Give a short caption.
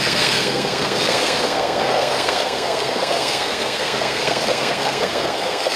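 Wind buffeting the microphone over a steady wash of waves on open sea, rising and falling in gusts.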